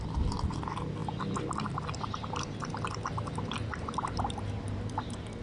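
Olive oil poured in a thin stream into a glass jar packed with St John's wort flowers. A quick, faint run of small bubbling pops lasts until about five seconds in, as air escapes from among the flowers while the oil soaks down.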